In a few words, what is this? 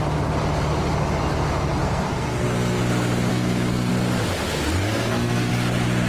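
outboard motor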